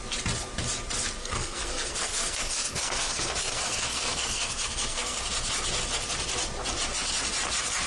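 Paintbrush bristles rubbing and scraping against a textured wall as paint is pushed on and wiggled in: faint, quick, repeated strokes. A single light knock sounds near the end.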